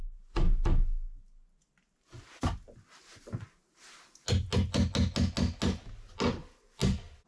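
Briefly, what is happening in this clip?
A steel hammer driving nails into a wooden door frame.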